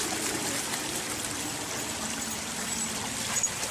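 Shallow stream of water running through a stone-lined channel, a steady trickle.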